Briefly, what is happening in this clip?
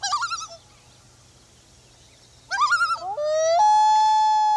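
Common loon calling.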